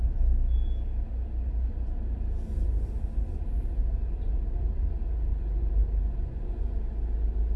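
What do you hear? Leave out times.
Steady low rumble of a car's engine and road noise heard inside the cabin while creeping along in slow traffic.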